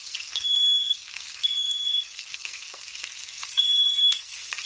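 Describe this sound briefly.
Meat frying in oil in an aluminium pot, with a steady sizzle and a few light knocks of a metal ladle.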